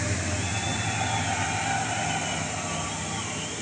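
Steady hiss with a low hum underneath and faint wavering high tones, with no clear event standing out.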